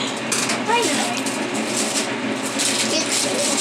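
Children talking quietly, with a few light clicks and rustles of handling.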